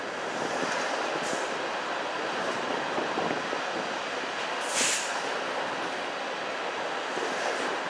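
TTC streetcar running along the rails, heard from on board: a steady rumble and rattle of the car and its wheels. A short hiss comes about four and a half seconds in, and a brief high squeal comes near the end.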